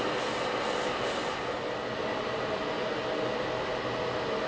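A hand trigger spray bottle giving a few quick sprays of liquid, over a steady rushing noise like a blower or fan running.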